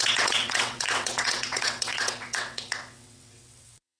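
A small group clapping, the applause thinning and dying out about three seconds in, leaving only a faint steady hum.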